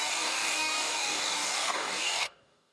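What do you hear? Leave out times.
Cordless drill giving a short blip.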